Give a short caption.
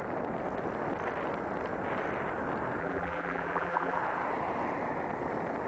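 Wind buffeting the microphone of a bicycle-mounted camera while riding: a loud, steady rushing noise.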